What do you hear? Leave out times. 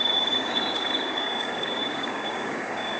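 A wind chime ringing with a clear high tone in clusters of quick tinkles.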